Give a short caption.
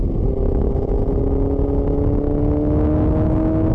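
Motorcycle engine and heavy wind rumble on the rider's microphone while riding.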